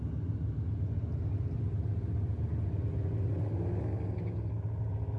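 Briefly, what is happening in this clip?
Supercharged Coyote V8 drag car running at the strip.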